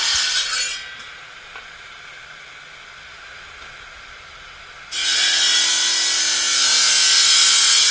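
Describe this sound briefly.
Diamond chop saw cutting glass tubing into rings.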